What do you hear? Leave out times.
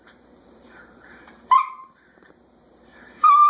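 Pomeranian yapping in repeated high-pitched bouts, some yaps sliding up and down in pitch like whines: demand barking to be let outside.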